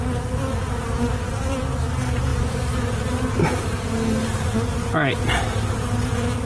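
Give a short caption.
Honeybees buzzing in a steady low hum at a hive entrance under a robbing attack, the agitated sound of robber bees and defenders crowding and fighting at the opening. A few brief louder buzzes stand out.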